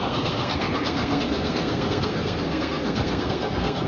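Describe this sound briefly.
A train on the move: steady running noise with a low hum that fades and returns.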